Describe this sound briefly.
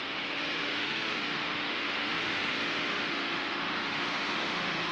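A competition pulling tractor's engine at full power, hauling the weight sled down the track.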